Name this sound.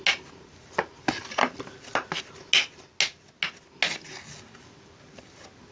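seasoning sachet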